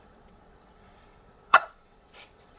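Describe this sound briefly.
Hands handling a 3D-printed plastic mold while removing a cured silicone casting: small scratches and clicks.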